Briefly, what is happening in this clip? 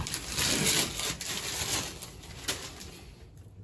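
Thin protective plastic film being peeled and crumpled by hand, with a glass shelf handled over a ceramic sink: irregular rustles, crinkles and tearing sounds broken by scrapes and knocks.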